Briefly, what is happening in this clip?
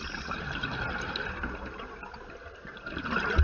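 Scuba diver breathing through an open-circuit regulator underwater.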